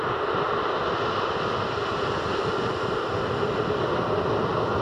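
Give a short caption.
Surf from a rough sea breaking on a beach.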